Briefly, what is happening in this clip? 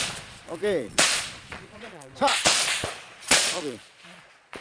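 Rifle gunfire in a firefight: strings of rapid shots and bursts.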